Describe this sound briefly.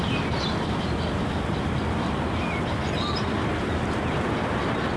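Small birds chirping and calling, with many short high notes and quick downward-sweeping chirps scattered throughout, over a steady rushing background.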